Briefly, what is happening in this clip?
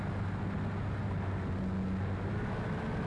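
Electric motor and propeller of an E-flite Pitts radio-controlled biplane, heard from a camera on the plane.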